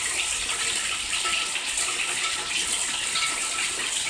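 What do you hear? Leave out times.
Heavy rain falling steadily, with runoff pouring off the roof edge and splashing into a puddle.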